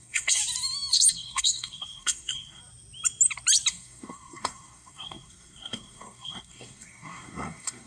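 Shrill, high-pitched squeaks and chirps from macaques, a dense loud flurry in the first four seconds, then sparser short single chirps.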